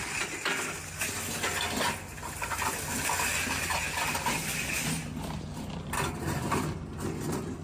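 Metal flatbed shop trolley being pulled from a row of parked trolleys and wheeled over concrete, its steel frame rattling and clinking, with several sharp knocks.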